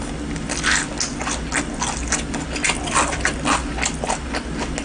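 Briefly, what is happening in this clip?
Close-miked crunching and chewing of breaded, deep-fried king prawns.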